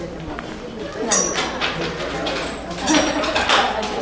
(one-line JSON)
{"title": "Osaka, Osaka Castle area, Hōkoku Shrine - Shintō believers at the shrine", "date": "2013-03-30 18:38:00", "description": "each person walks up to the entrance, throws a coin into a box, claps twice, bows and in silence makes a humble request or expresses gratitude at the shrine resident.", "latitude": "34.68", "longitude": "135.53", "altitude": "30", "timezone": "Asia/Tokyo"}